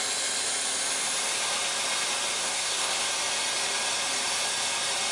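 Proxxon long-neck drill/grinder spindle running at 20,000 rpm on a CNC router, its bit milling a groove in MDF board, while a vacuum hose at the cutter sucks up the dust: a steady hiss.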